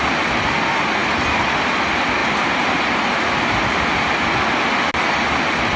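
Steady rain falling on a house roof, an even hiss of many drops, which cuts out for an instant twice.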